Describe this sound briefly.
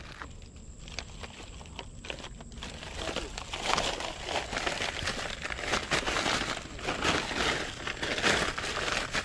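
Plastic bag crinkling and rustling as it is handled, in irregular bursts.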